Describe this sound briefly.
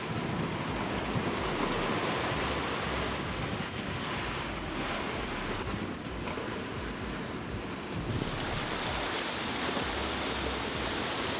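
Strong wind buffeting the microphone over the rush of breaking waves around a sailboat in heavy seas.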